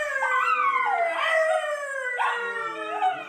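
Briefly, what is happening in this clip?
A yellow Labrador retriever and a brown poodle howling along with a man who howls with them through pursed lips. The long howls overlap one after another, each sliding down in pitch.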